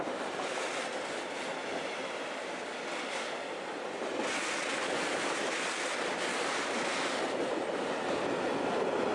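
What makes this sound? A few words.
freight train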